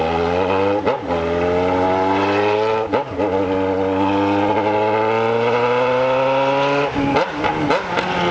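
Yamaha XJ6's inline-four engine with a 4-into-1 straight pipe and no muffler, accelerating hard through the gears. The loud exhaust note climbs in pitch, dips briefly at each upshift, then falls away near the end as the throttle closes.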